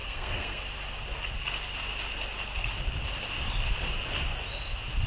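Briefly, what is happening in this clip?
Wind buffeting the microphone over a steady wash of sea.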